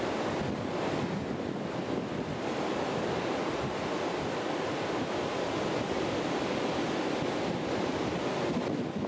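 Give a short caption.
Ocean surf: waves breaking offshore and washing up the sand in a steady, continuous rush that swells and eases slightly.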